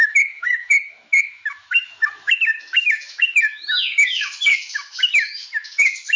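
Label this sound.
bulbul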